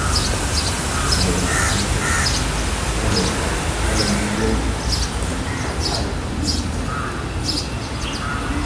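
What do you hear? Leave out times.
Crows cawing in several short runs of calls, over a steady low rumble of outdoor background noise.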